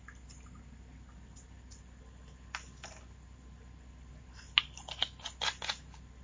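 Light, sharp clicks and taps of glass test tubes being handled in a plastic rack: a few scattered ones, then a quick run of them about four and a half seconds in, over a low steady hum.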